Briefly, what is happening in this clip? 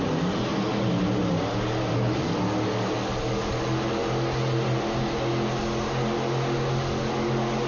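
Grave Digger monster truck's supercharged V8 held at high revs while the truck spins donuts, a loud, steady engine drone.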